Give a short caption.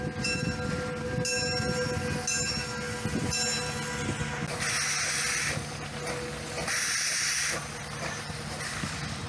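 Small steam locomotive train passing slowly, behind a motor track car: a steady low hum and rumble.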